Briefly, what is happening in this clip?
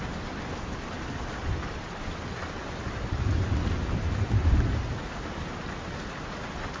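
Steady heavy rain falling on hard ground.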